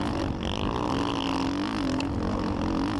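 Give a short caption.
Motocross dirt bike engine revving hard under load, its pitch climbing and falling with throttle and gear changes, heard from the rider's helmet.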